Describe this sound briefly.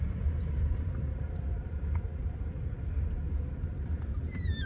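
Steady low rumble of a car driving slowly, heard inside the cabin.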